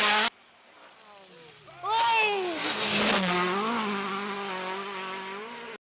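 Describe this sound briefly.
Rally cars driven flat out past the spectators, their engines revving hard, with the pitch climbing and dropping again and again through gear changes and throttle lifts.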